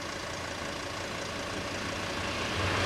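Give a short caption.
Steady engine idling of cars waiting at a closed railway level crossing, with a constant hum.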